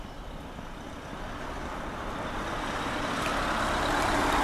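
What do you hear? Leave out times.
A road vehicle passing on the street.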